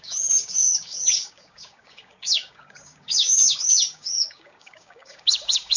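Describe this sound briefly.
Female bar-winged prinia (ciblek) calling, the call used to lure males: short bursts of rapid, high chirps separated by brief pauses.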